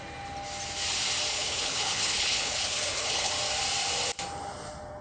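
Passenger train hauled by a diesel locomotive approaching at speed: a loud steady rushing hiss that starts about a second in and drops away near the end, with a brief break just before, over a faint steady two-note tone.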